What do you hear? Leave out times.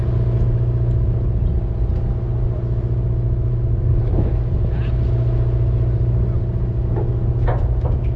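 Fishing boat's engine running with a steady, even drone, with scattered small clicks and knocks on top.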